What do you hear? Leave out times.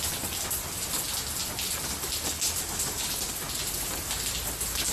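Steady rain falling, with low rumbles of distant thunder swelling up and fading several times.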